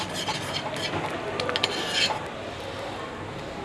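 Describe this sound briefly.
Kitchen cooking sounds.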